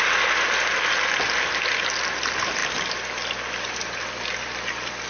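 Stock poured from a glass jar into a pot of hot sautéed vegetables: a steady splashing trickle that slowly gets quieter.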